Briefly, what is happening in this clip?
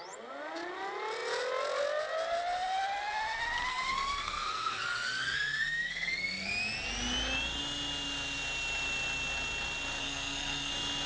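Align T-Rex 700 radio-controlled helicopter spooling up.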